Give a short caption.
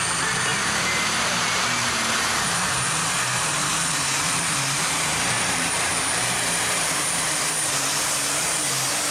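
Super stock pulling tractor's turbocharged diesel engine at full throttle, hauling the weight sled, with a high steady turbo whine over the engine's pulsing low note.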